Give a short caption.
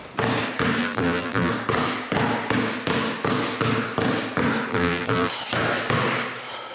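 Two basketballs dribbled at once on a concrete garage floor, a quick, continuous run of bounces.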